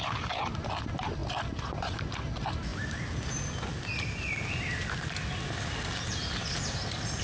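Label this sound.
spoon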